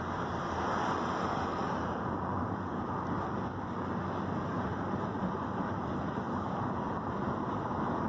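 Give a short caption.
Steady rush of wind and road noise through the open side window of a moving car.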